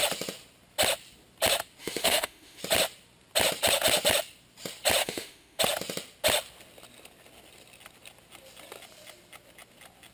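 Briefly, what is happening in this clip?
Airsoft rifle firing single shots.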